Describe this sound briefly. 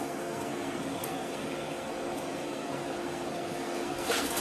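Inside a parked electric commuter train car.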